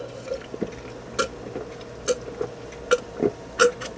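A person gulping a carbonated energy drink from a glass, five swallows at an even pace of a bit under one a second.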